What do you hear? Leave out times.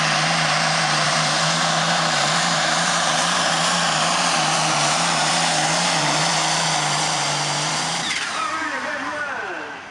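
Turbocharged diesel pulling tractors at full throttle dragging a weight-transfer sled. First a green tractor's engine holds one steady pitch.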